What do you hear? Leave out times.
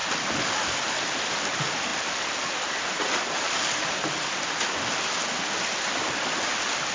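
Rushing whitewater of a river rapid: a steady, unbroken hiss of fast-flowing water.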